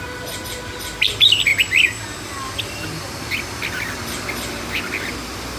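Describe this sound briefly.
Red-whiskered bulbul singing.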